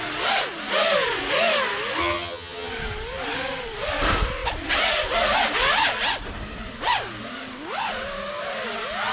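FPV quadcopter's brushless motors whining under constantly changing throttle, the pitch swooping up and down, with bursts of rushing propeller noise that are loudest in the middle.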